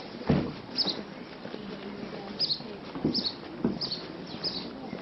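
A small bird chirping over and over, short high chirps coming roughly once a second, over faint outdoor background, with a few soft thumps in between.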